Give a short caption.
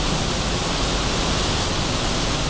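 Sunflower seed cleaning and dehulling machinery running together: a loud, steady rushing noise with a faint low hum underneath.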